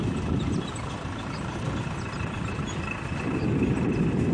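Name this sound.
engine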